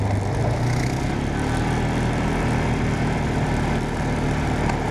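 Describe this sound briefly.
Off-road vehicle engine running steadily under way on a gravel trail, its pitch stepping down and back up several times as the speed changes.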